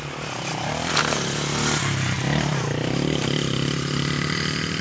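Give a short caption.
Small kids' dirt bike engine running.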